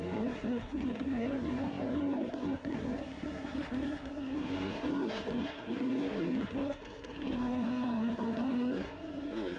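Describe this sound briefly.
Enduro dirt bike engine revving up and down over and over, throttle opening and closing as the bike works along a rough trail, with occasional short knocks from the bike.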